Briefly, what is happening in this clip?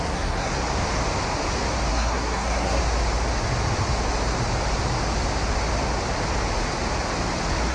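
Steady rush of wind over a camera mounted outside a light plane's fuselage in flight, with the Maule M5-180C's engine and propeller drone mixed in underneath.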